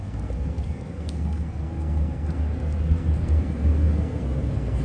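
A low rumble that builds toward the end, with a few faint crunches from a puppy gnawing a raw chicken carcass.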